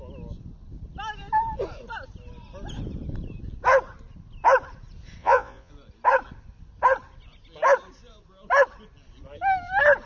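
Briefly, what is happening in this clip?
Dutch Shepherd barking at a protection helper: some whines and yips first.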